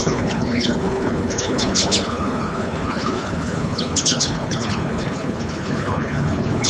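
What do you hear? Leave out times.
Small songbirds chirping.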